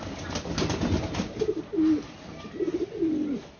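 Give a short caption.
Domestic pigeons cooing again and again, each coo a short falling call, while birds bathing in a basin of water splash and flap their wings.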